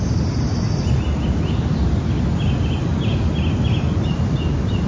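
Outdoor ambience: a steady low rumble with small birds chirping, a high trill about a second in and a quick run of short chirps through the middle.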